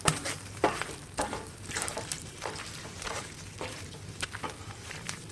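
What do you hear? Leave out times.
Beef and vegetables sizzling in a cast-iron skillet, with a wooden spatula stirring and scraping against the pan in quick, irregular strokes.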